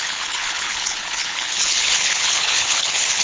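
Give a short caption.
Cornflour-coated chicken pieces deep-frying in hot oil in a wok.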